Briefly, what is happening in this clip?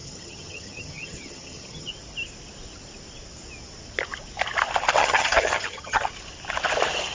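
Sebarau (hampala barb) splashing at the water surface in a feeding frenzy.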